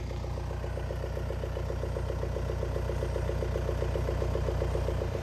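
Off-road 4x4 pickup's engine idling steadily, slowly growing a little louder.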